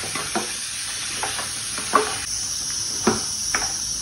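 Wooden spatula stirring chopped tomatoes in a nonstick kadai as they sauté in oil: faint soft scrapes and light knocks against the pan, about half a dozen, over a low hiss. A steady high-pitched hiss joins about halfway through.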